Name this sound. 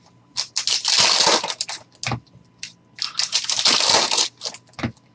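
card pack wrapper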